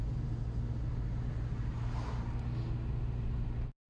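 Steady engine and road noise inside a moving car's cabin, a low hum with an even rush of tyre noise over it, breaking off abruptly at the very end.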